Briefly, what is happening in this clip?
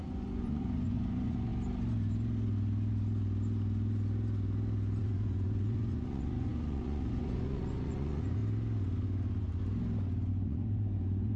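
Side-by-side UTV engine running under way on a trail.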